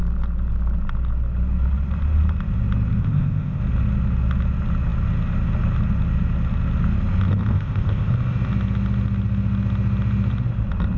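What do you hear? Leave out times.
Challenger II ultralight's engine and propeller running steadily while the plane taxis on the runway, the engine speed shifting up and down a little now and then. It is heard close up from a camera mounted on the aircraft.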